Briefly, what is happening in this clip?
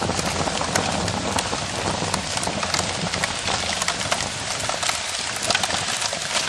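Fire crackling: a steady rushing hiss dotted with many sharp pops and snaps.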